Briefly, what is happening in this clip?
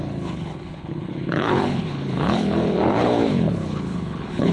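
KTM 1290 Super Duke R's V-twin engine breathing through a full titanium Austin Racing exhaust, revved hard again and again while the bike drifts.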